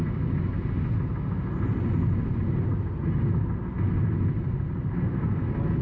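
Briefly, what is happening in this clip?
Steady low rumble of road and engine noise inside a car's cabin while driving at freeway speed.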